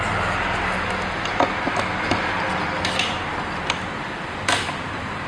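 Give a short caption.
Irregular sharp clicks and taps, about a dozen spread unevenly, from a male eclectus parrot's claws and beak knocking on a wooden floor and a hard plastic object close to the microphone.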